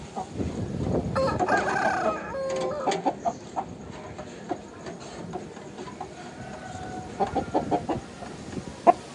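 A rooster crows once, about a second in, a wavering call about a second long. Several short, sharp taps follow near the end.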